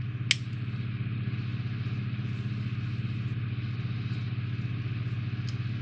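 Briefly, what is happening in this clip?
A steady low mechanical hum.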